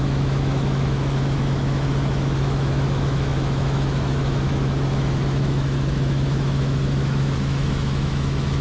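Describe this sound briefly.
Robinson R44 helicopter in flight, heard from inside the cabin: a loud, steady drone of the six-cylinder Lycoming piston engine, transmission and rotors, with a strong low hum that never changes.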